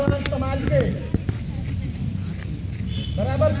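Crowd of seated schoolchildren talking in the background, with a few sharp knocks in the first second and a half and a short voice call near the end.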